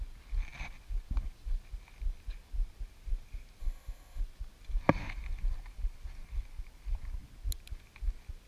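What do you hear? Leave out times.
Low, irregular thumping on the microphone of a body-worn camera.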